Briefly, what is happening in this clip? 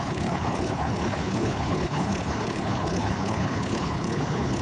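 Engines idling steadily at the roadside, a continuous mechanical rumble and hiss.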